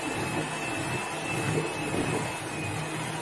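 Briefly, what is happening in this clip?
Electric hand mixer running steadily, its twin beaters creaming sugar and ghee in a plastic bowl, with a faint high whine from the motor.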